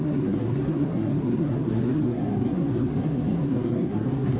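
Steady low drone inside the cabin of a Boeing 787-8 airliner in flight, made up of engine and airflow noise as heard from a rear economy seat.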